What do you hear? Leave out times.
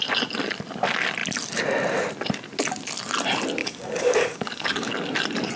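Close-miked eating of instant noodles: wet slurps, chewing and sharp mouth clicks and smacks.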